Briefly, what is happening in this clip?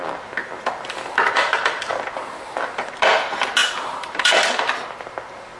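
Irregular clicks, knocks and short rattles of close handling.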